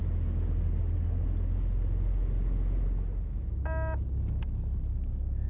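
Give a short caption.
Fishing boat's engine running steadily with a low rumble.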